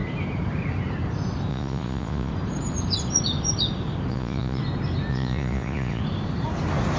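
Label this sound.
bird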